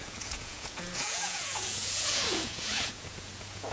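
Nylon paracord being pulled through a plastic buckle, a rushing, zipper-like rub that starts about a second in and lasts about two seconds.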